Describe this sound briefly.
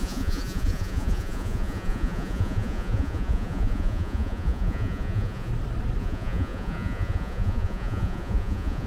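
City street traffic at an intersection: a steady low rumble of cars running and passing, with passersby talking in the background.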